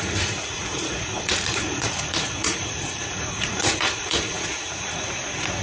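A string of about eight short, sharp clicks and taps, irregularly spaced, from hands working cookie dough over a greased metal baking pan.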